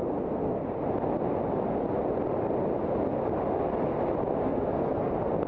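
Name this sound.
wind noise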